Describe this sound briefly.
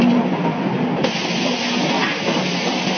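Heavy forging machinery running: a steady hiss over a low machine hum.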